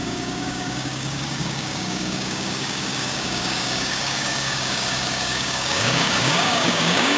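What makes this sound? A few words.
car engine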